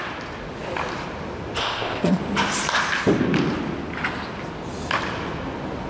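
Baseball batting practice in an indoor cage: several sharp bat-on-ball hits and thuds about two seconds apart, ringing in a large hall.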